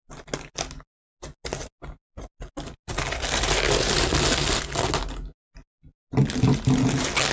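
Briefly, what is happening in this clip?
Plastic poly mailer bag being torn open and crinkled by hand.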